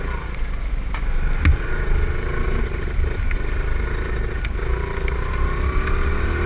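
Dirt bike engine running under way, with a heavy low rumble of wind on the microphone; the engine pitch climbs in the last couple of seconds as it speeds up. A single sharp knock a little over a second in.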